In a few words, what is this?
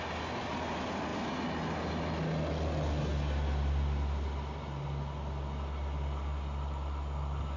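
train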